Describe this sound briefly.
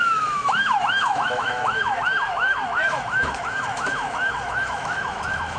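Police vehicle siren wailing: its pitch climbs, holds high.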